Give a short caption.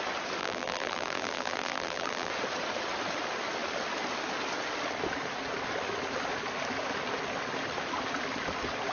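Shallow rocky stream and small cascade, water rushing steadily over the stones.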